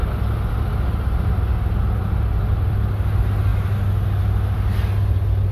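Inside the cabin of a moving 1958 Edsel Citation: a steady low rumble from its V8 engine and the road, holding an even level.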